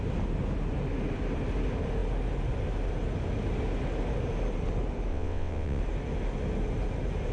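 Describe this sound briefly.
Steady wind rush on a handlebar-mounted action camera's microphone, mixed with bicycle tyre noise on asphalt as a gravel bike rolls along.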